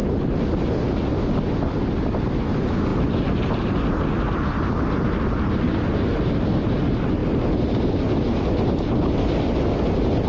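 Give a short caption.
Steady low rumble of a car driving: road and wind noise, unbroken throughout.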